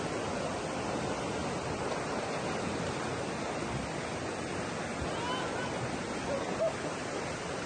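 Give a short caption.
Shallow jungle river rushing over rocks in whitewater rapids.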